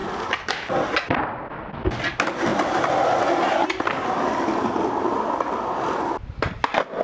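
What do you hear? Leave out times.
Skateboard wheels rolling fast down a steep, cracked concrete alley: a steady rumble broken by sharp clacks, which are likely the wheels crossing cracks and seams in the pavement.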